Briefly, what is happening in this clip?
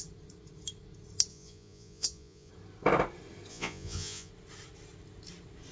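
Sheet-metal housing of a small slide potentiometer clicking as it is handled and taken apart by hand.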